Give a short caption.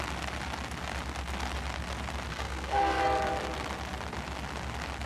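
Horn of an approaching freight or passenger locomotive.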